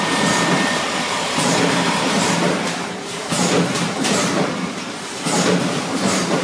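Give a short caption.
420-model automatic powder packing machine running.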